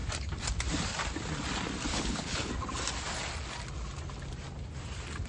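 Wind rumbling on the microphone, with scattered short rustles and knocks from hands working in dry leaves.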